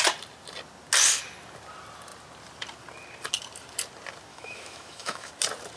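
Metallic clicks and clacks of an AR-style .223 rifle being handled and readied at a shooting bench. The loudest is a sharp clack about a second in, with lighter ticks afterwards and another sharp click near the end as the rifle is shouldered.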